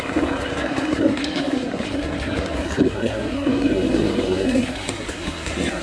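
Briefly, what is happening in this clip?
Beta 300RR two-stroke dirt bike engine running under way.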